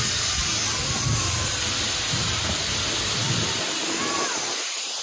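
Fireworks spraying showers of sparks with a steady hiss, over a crowd's faint voices.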